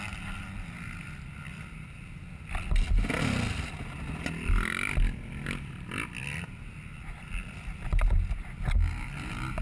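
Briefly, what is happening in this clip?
Dirt bike engine heard from a helmet-mounted camera while riding, its pitch rising and falling with the throttle, with frequent knocks and thumps over the bumpy track.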